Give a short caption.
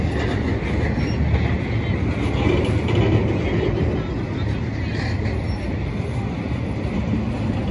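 Empty intermodal flatcars of a freight train rolling slowly past: a steady rumble of steel wheels on rail.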